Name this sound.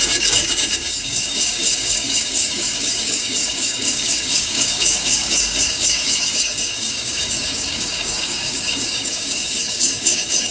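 axe honing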